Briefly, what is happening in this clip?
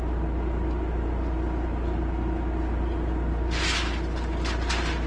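A steady low machine hum.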